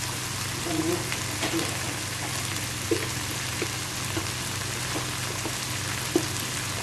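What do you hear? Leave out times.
Chicken and mixed vegetables sizzling in oil in a metal wok while being stirred with a wooden spatula.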